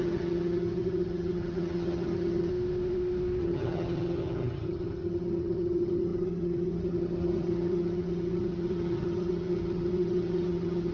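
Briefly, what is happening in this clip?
BMW S1000RR inline-four engine running at steady highway speed, with wind and road noise.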